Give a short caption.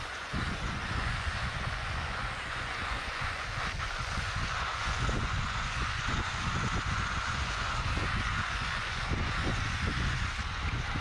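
Wind buffeting the microphone of a head-mounted GoPro during a fast downhill bicycle run, over a steady hiss of rolling road noise.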